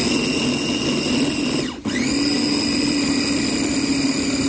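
Electric mini food chopper's motor grinding steamed taro with milk into a paste. It spins up with a rising whine, cuts out for an instant about two seconds in, then spins up again and runs steadily.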